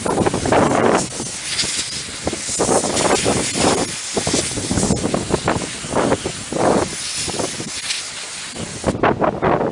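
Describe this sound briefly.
Sandblaster nozzle blasting abrasive onto an old sheet-metal car part.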